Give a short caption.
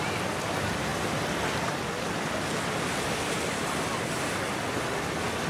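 Steady rush of waves and water, with wind noise on the microphone.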